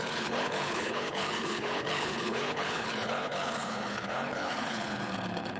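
A lifted pickup truck's loud exhaust, its engine running close by with a pitch that wavers up and down slightly.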